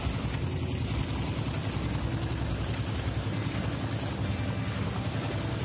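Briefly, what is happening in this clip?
Wooden motorboat's engine running steadily under way, with water rushing along the bow. A constant low hum over a wash of noise, unchanging throughout.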